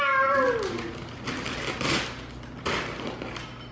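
Wrapping paper being torn off a present in a few rips. At the start, a long whine-like cry slides down in pitch over about a second; it is the loudest sound.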